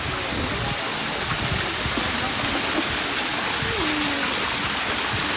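Small waterfall splashing down rocks into a shallow pool: a steady rushing hiss of falling water.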